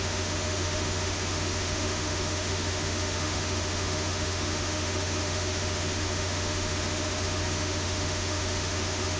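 Steady low electrical hum with a constant hiss, the recording's background noise. No other sound stands out.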